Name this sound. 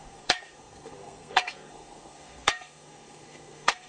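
metal strike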